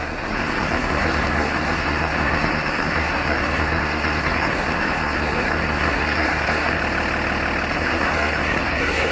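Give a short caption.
Cold start of a 2019 IC CE school bus's Cummins ISB six-cylinder diesel.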